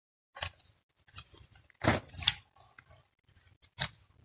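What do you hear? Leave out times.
Dry twigs, needles and leaf litter crackling and rustling as a hand clears them away from mushrooms on the forest floor, in irregular short bursts of crunching with gaps of silence between.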